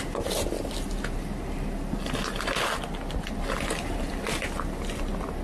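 Irregular crunches and clicks of someone moving about on a gravel floor while handling the camera, with one louder, longer crunch about two and a half seconds in.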